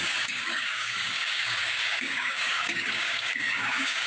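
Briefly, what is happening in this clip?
Oil sizzling steadily as sliced onions, tomatoes and garlic fry in a metal pan. A metal spatula scrapes and clinks against the pan again and again as peeled boiled eggs are stirred through.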